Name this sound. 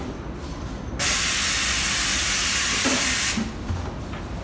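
spray can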